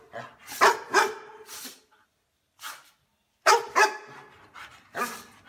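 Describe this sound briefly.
Dogs barking in rapid runs of sharp, loud barks.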